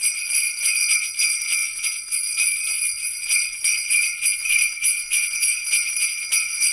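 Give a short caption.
Small metal bells jingling continuously in quick, even pulses, a bright ringing with no low sound under it.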